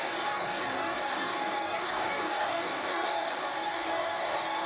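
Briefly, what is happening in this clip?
Small metal lathe running, its turning tool taking a steady cut along an aluminium piston blank to bring its outside diameter down to size. The motor and spindle whine and the cutting noise hold at an even level throughout.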